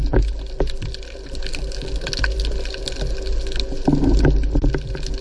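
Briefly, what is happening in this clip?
Underwater ambience picked up by an action camera in its waterproof housing.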